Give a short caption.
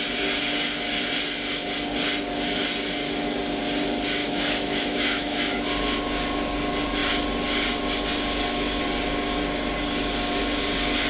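Airbrush hissing as it sprays paint, the hiss swelling and easing as the trigger is worked, over a steady hum.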